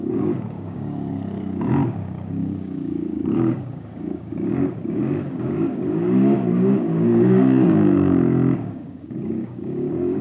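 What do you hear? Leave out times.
Kawasaki four-wheeler's engine revving up and down at full throttle as it is ridden hard through burnouts and figure eights.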